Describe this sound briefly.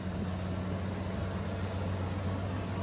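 Kubota combine harvester's diesel engine and threshing machinery running steadily as it cuts and threshes rice.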